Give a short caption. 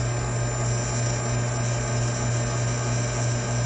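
Cimbali M1 superautomatic espresso machine making a shot.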